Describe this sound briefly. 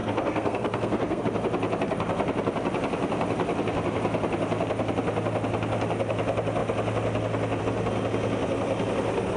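A helicopter running steadily, with voices over it.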